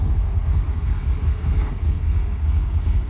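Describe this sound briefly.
A C3 Chevrolet Corvette's V8 engine running as the car is driven, a steady low rumble.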